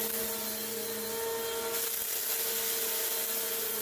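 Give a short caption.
Bissell PowerForce Compact upright vacuum cleaner running steadily with a constant motor hum while sucking wood-shaving debris off carpet, with crunching and crackling as the debris goes up the nozzle.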